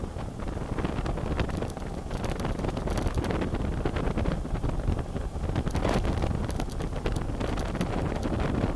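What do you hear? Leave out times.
Wind rushing over the microphone of a BMW F800GS motorcycle on the move, with the bike's running sound underneath and scattered short crackles.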